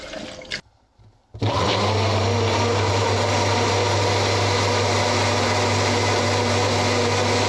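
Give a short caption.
Frozen fruit and vegetables knocking and clattering as they are dropped into a plastic personal-blender cup.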